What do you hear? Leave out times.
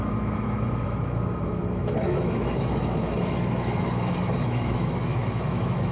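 A 45-station 328-1 rotary tablet press running, a steady mechanical hum and clatter from its turning turret.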